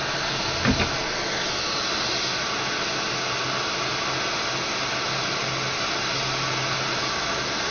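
ATTEN ST-862D hot air rework station blowing hot air through its nozzle onto a chip: a steady hiss of air with a low hum under it, set to 400 degrees and 50% airflow to melt the solder. A brief knock sounds about half a second in.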